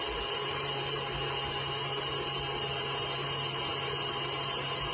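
Electric stand mixer running steadily, its wire whisk beating whipping cream in a stainless steel bowl to stiff peaks. A constant whir at an unchanging pitch.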